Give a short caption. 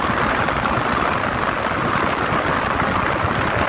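Steady rush of wind over the microphone together with the drone of a 150 cc Yamaha motorcycle engine, running at a constant cruising speed of about 90 to 100 km/h. The sound stays even, with a faint thin high whine on top.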